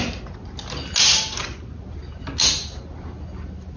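Circuit breakers on a training panel being switched by hand: three sharp mechanical clicks a little over a second apart, the second the loudest.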